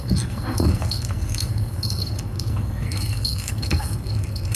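A kitten playing with a feather-wand cat toy: light jingles and ticks from the toy being batted about, with one brief kitten call under a second in.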